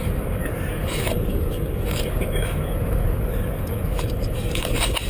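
Car cabin noise while driving: a steady low rumble of road and engine. A few sharp knocks and scrapes come about four and a half seconds in, from the camera being handled.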